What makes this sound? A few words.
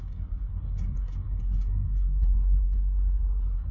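car engine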